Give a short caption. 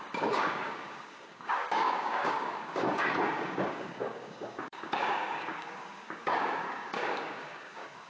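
Tennis rally.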